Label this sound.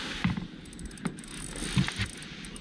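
fishing reel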